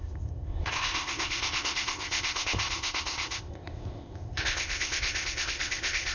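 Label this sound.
brush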